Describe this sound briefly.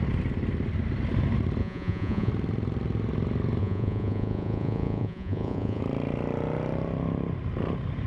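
Cruiser motorcycle engine running while riding at town speed, heard from on the bike.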